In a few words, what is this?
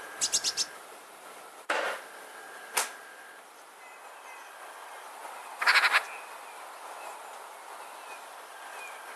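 magpie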